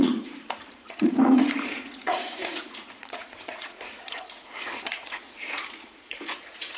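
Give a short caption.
Wet squelching and clicking of rice and fish curry being mixed by hand, and chewing.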